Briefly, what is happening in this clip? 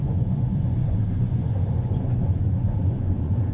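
A Trenitalia Intercity Notte passenger train running at speed on the rails, heard from inside: a steady low rumble of the wheels and coach.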